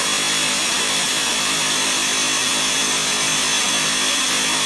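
Countertop blender motor running steadily, mixing Oreo cookies into a mint milkshake: an even rush of noise with a steady high whine over it.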